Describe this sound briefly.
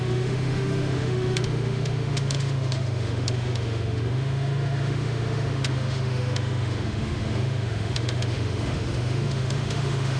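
Off-road vehicle engine running steadily while driving on a trail.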